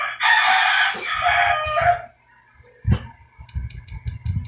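A rooster crowing once: a single long call of about two seconds. It is followed by a knock about three seconds in and a quick run of light clicks near the end.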